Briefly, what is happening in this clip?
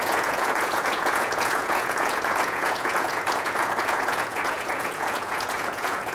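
A roomful of people applauding: dense, steady clapping from a standing audience.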